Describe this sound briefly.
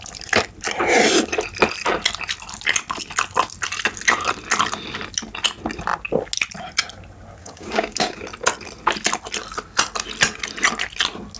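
Close-miked wet chewing and slurping of tteokbokki rice cakes and ramen noodles in thick spicy sauce: a steady run of small wet smacks and clicks from the mouth.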